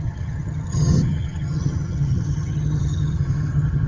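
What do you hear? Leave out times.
Kubota L2900 tractor's three-cylinder diesel engine idling steadily.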